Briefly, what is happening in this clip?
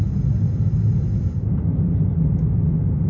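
Airbus A350-900 cabin noise during the climb: a steady low rumble of engines and airflow heard from a window seat over the wing.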